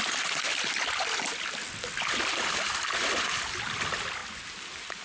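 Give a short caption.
Shallow river water flowing, with bouts of splashing in the shallows that come and go several times.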